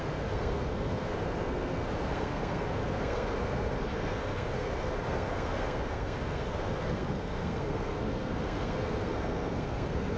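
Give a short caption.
Emergency vehicle siren.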